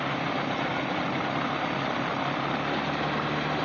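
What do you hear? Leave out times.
Quad bike engine running under way.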